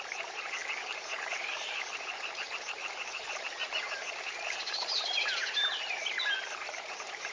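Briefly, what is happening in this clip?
Frogs croaking by a river.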